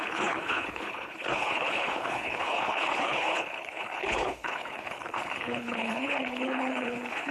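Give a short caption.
Plastic mailing bag being handled and pulled open, crinkling and crackling.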